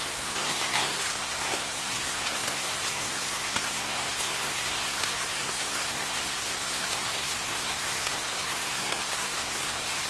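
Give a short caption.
Steady rain falling.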